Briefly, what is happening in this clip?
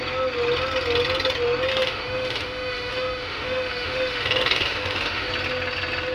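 Tractor engine running under load with a steady, slightly wavering whine as it tries to back a loaded trolley up rain-slick ground: the wheels are slipping and it won't go back.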